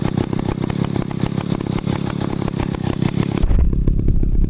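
Small engine of a homemade log winch running steadily while hauling logs up the slope on its steel cable. About three and a half seconds in, the sound turns duller and heavier in the low end.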